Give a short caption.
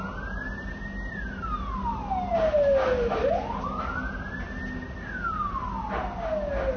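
Emergency-vehicle siren in a slow wail: the pitch climbs quickly.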